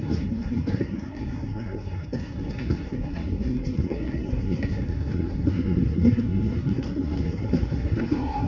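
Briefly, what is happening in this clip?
Coaches of an express train rolling past close by with a steady rumble and wheel clatter.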